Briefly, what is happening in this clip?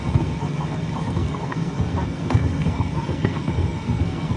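Long wooden chopsticks stirring flour into hot milk and butter in a small saucepan, with light scattered clicks and a couple of sharper taps against the pan, over a low steady rumble.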